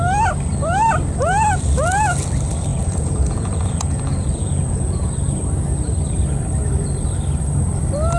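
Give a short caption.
Baby monkey crying while it searches for its companion: short, high calls that each rise and fall, coming in bouts of a few at a time.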